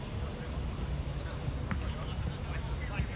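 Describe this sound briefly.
Scattered shouts and calls of footballers on the pitch, faint against a steady low rumble.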